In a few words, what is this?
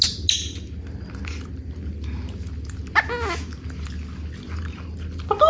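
monkey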